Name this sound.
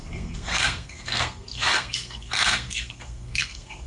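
chewing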